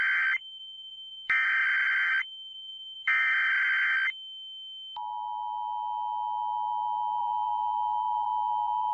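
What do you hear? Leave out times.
Emergency Alert System tones. First come three short bursts of the warbling SAME data header.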